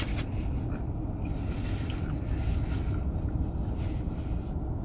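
Steady low rumble inside a car's cabin, with a short click right at the start.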